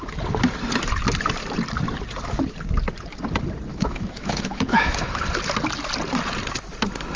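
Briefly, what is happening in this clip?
Seawater running into the footwells of a jet ski as it quietly floods through a slightly open back-left hatch, with clicks and knocks of fishing gear being handled throughout.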